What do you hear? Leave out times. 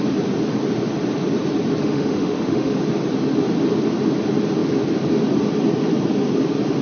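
Steady low roar of a Boeing 757-200's Pratt & Whitney PW2037 turbofans and rushing air, heard inside the passenger cabin beside the wing during descent on approach.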